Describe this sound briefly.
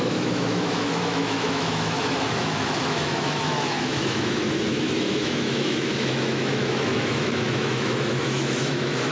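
A pack of dirt-track stock cars racing, many V8 engines running together at speed.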